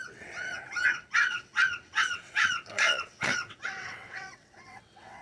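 Four-week-old American bully puppies whining and yelping in a quick run of high-pitched cries, about three a second, loudest in the middle and trailing off near the end. A single sharp knock comes about three and a half seconds in.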